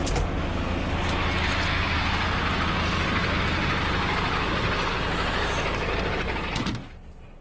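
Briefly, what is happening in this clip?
Heavy diesel engine idling with a steady low hum under loud, even mechanical noise, with a few sharp knocks.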